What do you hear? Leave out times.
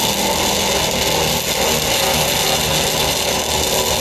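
Flux-cored wire welding arc burning steadily on structural steel as a 5/16 weld is run on a gusset plate, a continuous crackling sizzle without a break.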